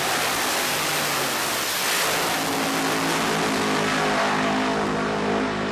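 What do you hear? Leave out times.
Supercharged nitro-burning AA/FC funny car engines running at high revs on the drag strip.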